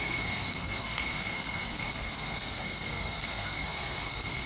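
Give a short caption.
Night insects trilling steadily in a continuous chorus.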